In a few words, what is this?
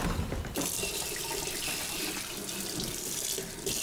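faucet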